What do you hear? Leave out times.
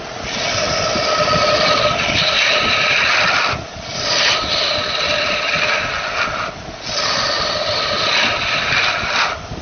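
Wood being cut on a lathe: a turning tool scraping and shaving a spinning workpiece. The hiss runs in passes.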